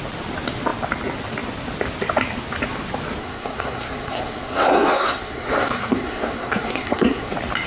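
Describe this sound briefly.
Close-miked mouth sounds of eating a pink chocolate-coated ice cream bar: bites cracking the thin shell, wet chewing and lip smacks, scattered and soft.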